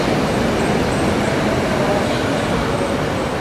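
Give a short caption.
Berlin S-Bahn electric train running on the station tracks: a steady rumble that slowly eases off, with a faint motor whine falling gradually in pitch.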